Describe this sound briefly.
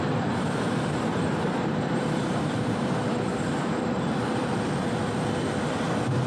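Steady background rumble of distant traffic, with a faint steady hum underneath.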